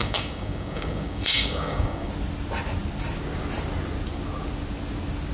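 A few sharp clicks, the loudest about a second in, then the faint scratch of a blue marker writing a short number on paper.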